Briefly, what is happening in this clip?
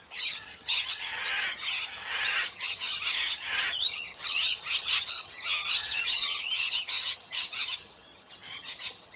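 A dense chorus of tropical jungle birds, many short chirps and calls overlapping.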